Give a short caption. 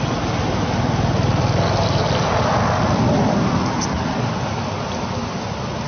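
Steady outdoor rushing noise with a low rumble.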